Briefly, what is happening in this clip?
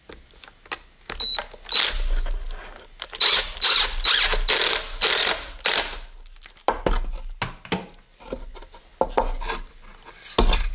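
Plywood parts handled and test-fitted together on a wooden workbench.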